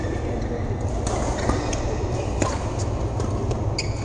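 Badminton rally in a large hall: several sharp racket-on-shuttlecock hits about a second apart, with a short squeak of court shoes near the end, over a steady low hum.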